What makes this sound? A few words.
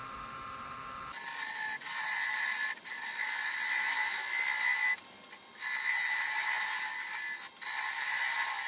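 wood lathe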